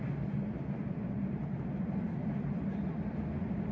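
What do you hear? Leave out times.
MBTA Red Line subway train running through a tunnel, heard from inside the car: a steady, loud low rumble of the wheels on the rails.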